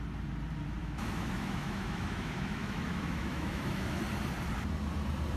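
Steady background noise: a low rumble with a hiss over it that gets louder about half a second in.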